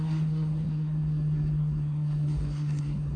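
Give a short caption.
Bus engine heard from inside the passenger saloon.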